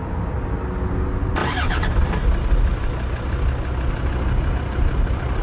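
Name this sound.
diesel engine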